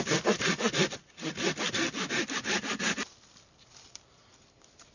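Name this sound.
hand saw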